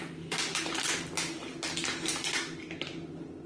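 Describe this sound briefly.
Mouth sounds of someone chewing a soft gummy sweet: a run of short wet clicks.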